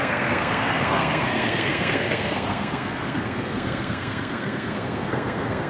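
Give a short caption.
Shallow stream running over stones: a steady rush of water that grows gradually louder.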